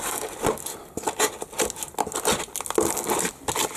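Brown packing tape being peeled and torn off a cardboard book mailer while the cardboard is pulled and handled: a run of short, irregular rips and crinkles, the sharpest about three seconds in.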